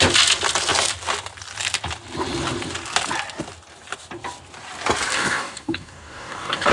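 Pulverized hickory charcoal with chunks pouring from a plastic bucket into a steel cement mixer drum: an uneven gritty rattling pour, with knocks and scrapes of the bucket on the drum rim, sharpest just after the start and about six and a half seconds in.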